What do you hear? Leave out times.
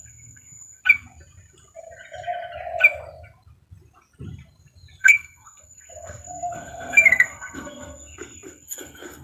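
Female yellow-vented bulbul (trucukan) calling.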